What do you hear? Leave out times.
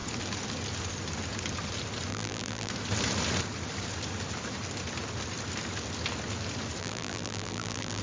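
Fire crackling over a steady hiss.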